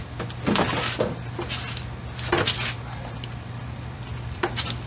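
Someone straining to push a car on wheel dollies: three short scuffing, rustling bursts of effort, with a steady low hum underneath.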